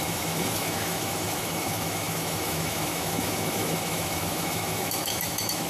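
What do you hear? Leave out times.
Minced beef and tomatoes simmering in a frying pan: a steady, gentle sizzle.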